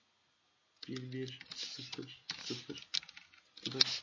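Typing on a computer keyboard: quick runs of key clicks that start about a second in.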